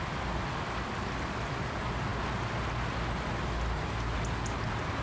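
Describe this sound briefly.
River Vere's water rushing and rippling past the bank in a steady hiss, with an uneven low rumble underneath.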